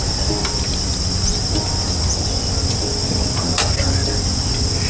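Crickets chirring steadily in the background, with one sharp snap about four seconds in.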